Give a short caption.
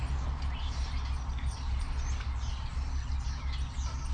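Birds chirping over a steady low hum, with a few faint clicks.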